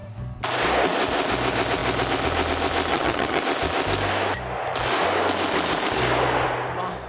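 AR-15-style rifle firing long strings of rapid shots: one string of about four seconds, a brief break, then a second string that tails off.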